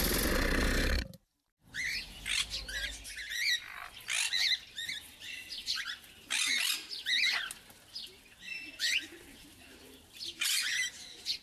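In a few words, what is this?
macaw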